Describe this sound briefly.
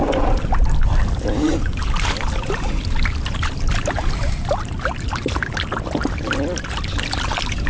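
Splashing and sloshing in shallow muddy water as fish are scooped up by hand and with a small mesh net, with fish thrashing in the puddle.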